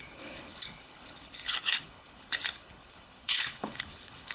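Small stainless steel dishes holding tiny model-ship pulley blocks clinking and knocking together as they are handled and stacked: several separate sharp clinks, each with a brief metallic ring.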